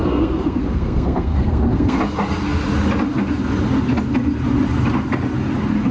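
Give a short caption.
Running noise of a moving passenger train heard from inside the coaches: a loud, steady rumble of wheels on rail, with scattered clatters and knocks.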